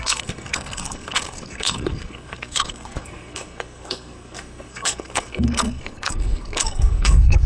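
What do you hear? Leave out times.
Close-miked eating of steamed dumplings (mandu).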